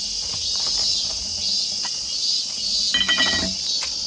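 Steady high-pitched chirring of a late-summer insect chorus. Near the end comes a brief clink and rustle as ground coffee is tipped from a metal cup into a paper filter in a wire pour-over dripper.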